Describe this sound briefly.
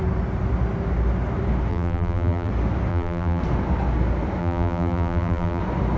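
MTR M-Train electric subway car running through the tunnel, heard from inside the carriage: a steady, loud rumble of wheels on rail.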